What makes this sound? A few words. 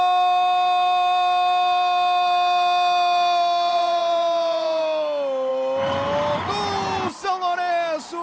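commentator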